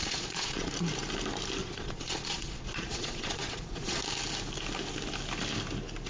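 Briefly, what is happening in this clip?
Dyed and pasted chalk blocks being bitten and chewed close to the microphone, with crisp crunches coming at irregular intervals. The chalk has turned crunchy and dusty from the dyeing and pasting.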